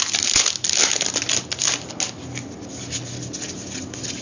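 Foil wrapper of a baseball card pack being torn open and crinkled, crackling loudly for about the first two seconds, then fainter rustling as the cards are slid out.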